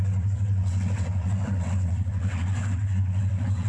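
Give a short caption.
Union Pacific diesel locomotive engines running, a loud, steady deep drone with an even hum above it.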